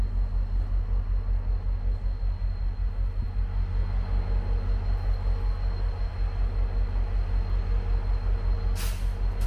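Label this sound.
diesel locomotive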